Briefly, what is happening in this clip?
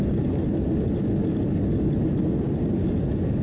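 Airbus A330-200 airliner's jet engines heard from inside the cabin as the aircraft moves on the ground.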